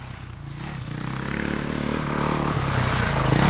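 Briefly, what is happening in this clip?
Motocross dirt bike ridden through a corner.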